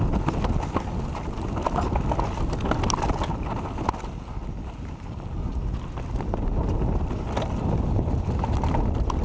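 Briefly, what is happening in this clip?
Giant Reign enduro mountain bike descending a dirt trail at speed: wind buffeting the camera microphone and tyres rumbling over the dirt, with scattered sharp clicks and knocks from the bike over bumps.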